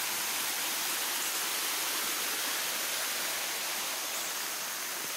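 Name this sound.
running water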